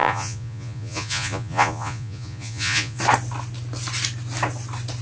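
Pages of a thick softcover book being turned by hand: a few short paper rustles and taps, the sharpest one just after the start, over a steady low hum.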